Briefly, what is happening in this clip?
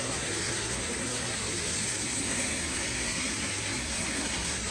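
Tank cars of an ethanol freight train rolling past close by: steel wheels on the rails make a loud, steady rolling noise that does not let up.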